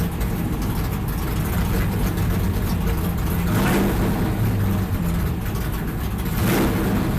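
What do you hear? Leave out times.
Stock race car's V8 engine idling loudly while the car sits in gear, waiting to pull out.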